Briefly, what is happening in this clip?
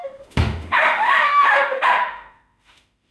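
Corgi puppy barking at a basketball held out of its reach, a frustrated, demanding play-bark ("he's so mad"). It opens with a few high yelps that rise and fall in pitch.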